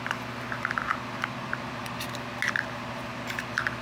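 Light, irregular clicks and taps of small clear hard-plastic doll beds from a toy playset being handled and turned in the hands, with a couple of sharper clicks about two and a half seconds in and near the end.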